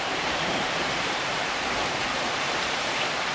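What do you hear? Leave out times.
Rain pouring down steadily during a thunderstorm.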